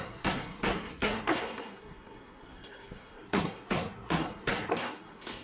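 Hammer striking a flat steel strip on a steel anvil block: five quick blows, a pause of about two seconds, then six more, each blow with a short metallic ring.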